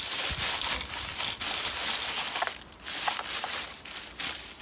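Thin plastic garbage bags crinkling and rustling as they are gripped and pulled open by hand, with a short lull about two and a half seconds in.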